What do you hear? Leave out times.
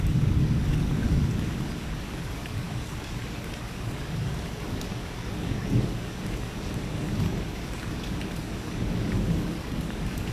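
Thunder rumbling over steady rain.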